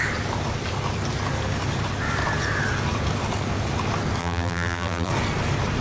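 A wooden stick stirring thick, water-soaked red soil in a plastic tub: faint wet squelches and knocks, beginning with a short loud rush at the very start.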